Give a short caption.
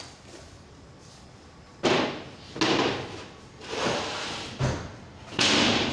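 Bed base boards being laid into a wooden single-bed frame and knocked into place: a series of wooden thuds and slams.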